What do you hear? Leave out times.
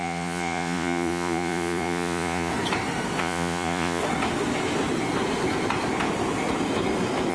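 Ichibata Electric Railway trains (3000, 5000 and 2100 series) pulling out of the station together.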